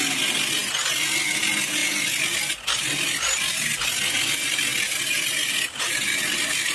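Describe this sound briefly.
Angle grinder with a thin cutoff wheel cutting slots around a rusted cast-iron VW Beetle brake drum to cut out its hub.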